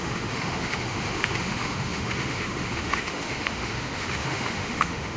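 Bayliner 2655 cabin cruiser running slowly on the water, heard as a steady low rumble mixed with water noise, with a few short sharp clicks scattered through it.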